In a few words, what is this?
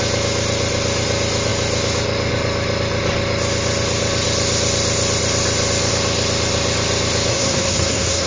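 airbrush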